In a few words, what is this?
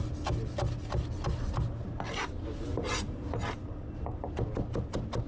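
kitchen utensil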